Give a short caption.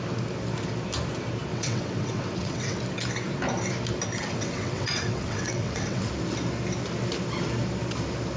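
Small plastic transformable spinner toy being handled and folded, its hard parts clicking and tapping against each other and the glass tabletop.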